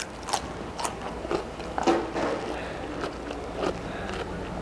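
Close-up mouth sounds of someone biting and chewing a crisp raw vegetable, a string of sharp crunches about two a second.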